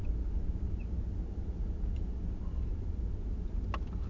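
Steady low rumble of a vehicle driving slowly on a snow-covered road, heard from inside the cab: engine and tyre noise. A single sharp click right at the end.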